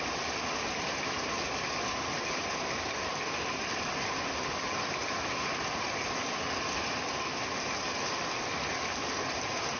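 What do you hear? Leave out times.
Steady rain drumming on a corrugated metal roof: a dense, even patter of fine ticks that neither rises nor falls.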